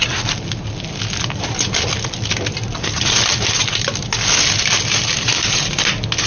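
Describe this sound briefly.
Aluminium foil and a plastic bag crinkling as a food parcel is handled, twisted shut and bound with a rubber band.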